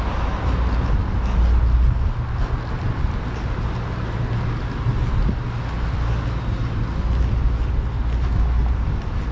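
Steady, loud, low rumble of outdoor background noise, heaviest in the bass, with no distinct event standing out.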